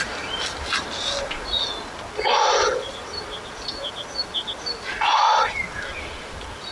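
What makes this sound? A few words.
breathing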